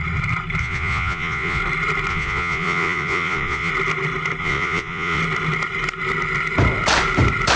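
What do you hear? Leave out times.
Iceboat runners sliding over the ice at speed, a steady hum and hiss.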